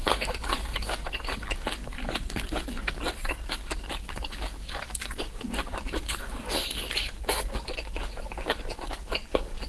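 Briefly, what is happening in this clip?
Close-miked eating of fried skewers: wet, crackly chewing throughout.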